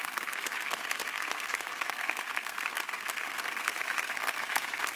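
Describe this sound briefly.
A crowd of several dozen people clapping steadily by hand in sustained applause.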